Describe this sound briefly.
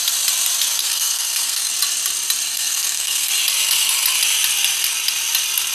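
Battery-operated 1970s Horikawa Piston Action Engine Robot toy running: its small electric motor and gear mechanism make a steady, fast, regular clicking.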